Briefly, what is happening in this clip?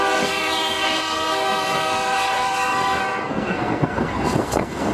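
Locomotive air horn sounding long warning blasts for a level crossing, heard from aboard the train.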